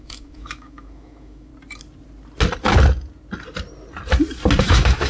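Plastic clicks and knocks of an Amiga A600's top case being prised up and separated from its base: one loud knock about three seconds in, then a run of smaller clicks near the end.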